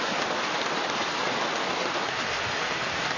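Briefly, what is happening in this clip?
Steady rain falling on a tent.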